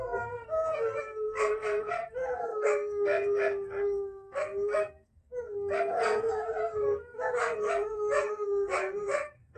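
Two dogs howling together in a duet: a long held howl with short sharp barks and yips over it. It goes in three bouts, breaking off briefly about five and a half and nine and a half seconds in.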